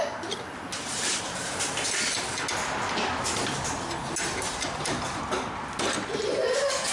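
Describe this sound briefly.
Irregular metallic clinks and clicks of a wrench turning the bolt that holds the clutch onto a Tecumseh engine's shaft.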